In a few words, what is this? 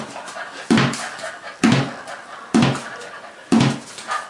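dog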